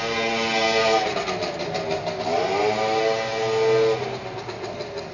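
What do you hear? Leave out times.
A motor vehicle's engine running.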